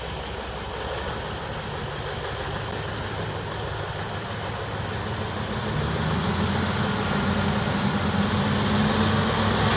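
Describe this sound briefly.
Heavy diesel dump truck engine running steadily as the truck manoeuvres.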